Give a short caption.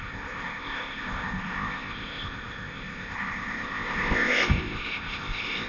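Snowmobile engines running under way, with wind noise on the helmet-mounted microphone.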